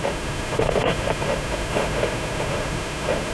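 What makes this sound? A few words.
handling noise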